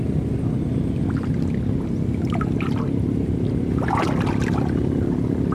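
Dry jute stalks rustling and crackling in a few short bursts, the loudest about four seconds in, over a steady low rumble.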